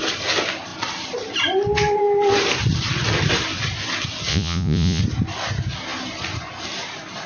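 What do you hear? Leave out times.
Towel rubbing over a wet Siamese cat's fur as it is dried.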